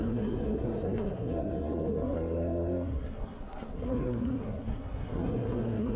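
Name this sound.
motorcycle engine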